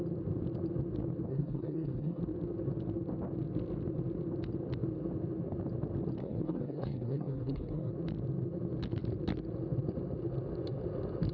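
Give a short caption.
Steady wind and road noise from a road bike riding at race speed in a bunch on a concrete road, with a low steady hum and many scattered clicks and ticks.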